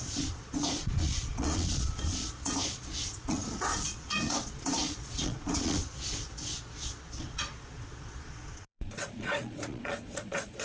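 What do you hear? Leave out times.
A spatula scraping and clattering against a metal kadai in quick repeated strokes as vermicelli is stirred and dry-roasted in ghee until golden brown.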